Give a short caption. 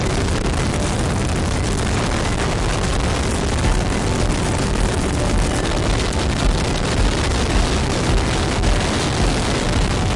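BMW motorcycle being ridden: its engine running steadily under loud wind rush on the microphone.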